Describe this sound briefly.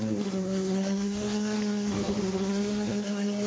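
DJI F330 Flame Wheel quadcopter's electric motors and propellers buzzing steadily in flight, heard close up from the onboard camera.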